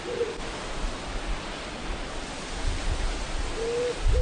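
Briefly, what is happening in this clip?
Owls hooting over and over, short calls one after another, over a steady hiss of wind.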